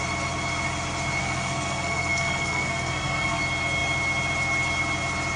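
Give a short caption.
US Jetting 4018 sewer jetting unit running steadily at a constant engine speed.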